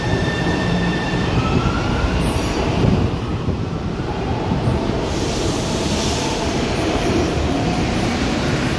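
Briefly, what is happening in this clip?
São Paulo Metro train running into the station platform: a steady rumble of wheels on rail.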